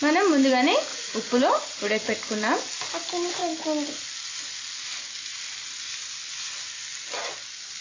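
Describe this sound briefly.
Cluster beans and scrambled egg frying in a nonstick pan, stirred with a steel spoon.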